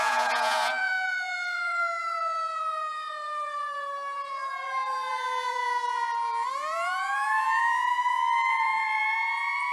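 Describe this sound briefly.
Fire truck sirens as the apparatus drive off.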